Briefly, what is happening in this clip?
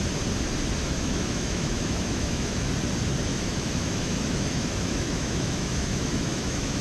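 Steady rushing noise of wind buffeting the microphone, with no other distinct sound.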